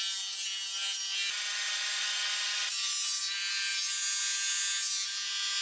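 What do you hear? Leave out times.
Thickness planer running and taking boards through, a steady loud motor whine over the rasping of the cutterhead on wood.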